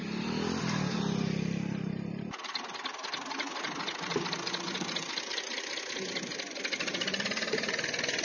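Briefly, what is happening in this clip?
Massey Ferguson tractor's diesel engine revving hard under load, pulling an uprooted tree stump on a rope.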